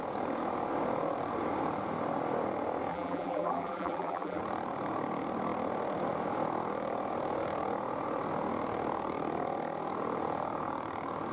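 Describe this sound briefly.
McDonnell Douglas MD520N NOTAR helicopter hovering low, its turbine engine and main rotor running loud and steady with no tail rotor. The level swells slightly a few times as it moves.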